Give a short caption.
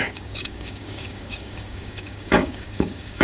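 A flat screwdriver working small screws out of a cast-iron lathe slide on a steel bench: a couple of light clicks.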